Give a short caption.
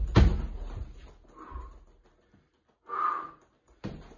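Gloved punches landing on a hanging heavy bag.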